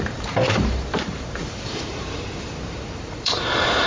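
A few light metallic clicks and taps as a small boring-bar cutter bit and its pin-like setting tool are handled, with one sharper click near the end.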